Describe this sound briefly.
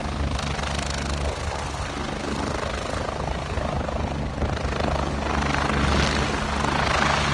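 Twin-engine helicopter in low flight.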